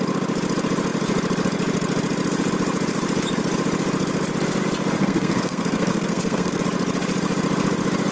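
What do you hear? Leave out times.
Lawn tractor engine, souped up to reach 35 mph, running loud and steady as the tractor drives.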